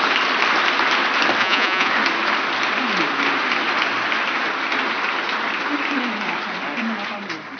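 Audience applauding steadily, a dense patter of many hands clapping that dies away over the last second.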